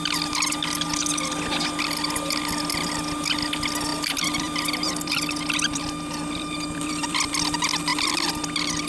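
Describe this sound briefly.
Water-cooled grinding wheel running with a steady motor hum, while a chisel held in a jig grinds against the wet stone, giving irregular short scrapes and chirps as it is slid back and forth across the wheel.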